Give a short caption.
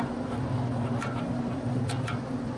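Steady low mechanical hum of nearby running machinery, with scattered light metallic clicks and taps as an adjustable wrench works the setscrew on a condenser fan blade's steel hub.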